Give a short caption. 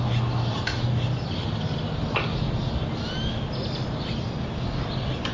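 Outdoor birds calling and chirping.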